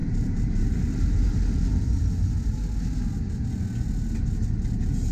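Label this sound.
train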